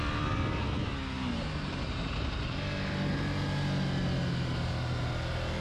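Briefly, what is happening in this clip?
KTM 890 Duke R's parallel-twin engine heard on board while riding.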